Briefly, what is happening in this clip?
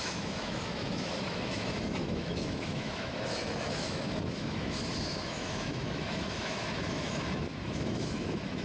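Canadian Pacific passenger train's cars rolling past on a curve, wheels running steadily on the rails with short clicks over the joints and some intermittent wheel squeal.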